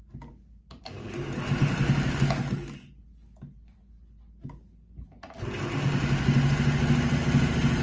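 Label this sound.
sewing machine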